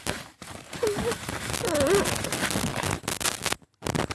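Close rustling and crackling with many small clicks, like handling noise, with two short wavering pitched sounds about one and two seconds in. The sound cuts out for a moment near the end.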